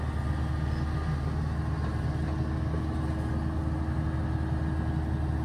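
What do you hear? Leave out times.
Kubota DC70 combine harvester's diesel engine running steadily as the rubber-tracked machine crawls over boarding ramps onto a ferry.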